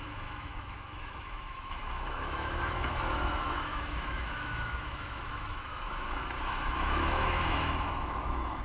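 Motorcycle engine running at low speed, with a low rumble of wind on the microphone; it gets a little louder about two seconds in and again near the end.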